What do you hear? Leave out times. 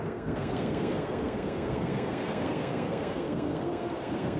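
Thunder.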